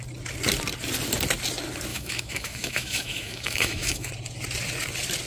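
Leaves and twigs of a persimmon tree rustling as persimmons are handled and picked by hand, with a few sharp snaps; the loudest comes about three and a half seconds in.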